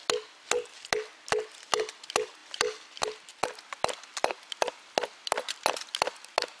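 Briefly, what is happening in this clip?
A knife batoned down through a short log round: a few separate knocks with the wood cracking as it splits.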